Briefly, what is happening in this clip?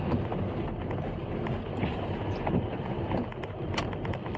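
Car driving slowly on wet, rough asphalt, heard from inside the cabin: steady tyre and road noise with scattered small knocks and clicks from the uneven surface.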